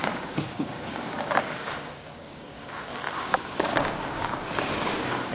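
Soft, scattered footsteps and small knocks of performers moving about a stage floor, over faint room hiss; the sound cuts out completely right at the end.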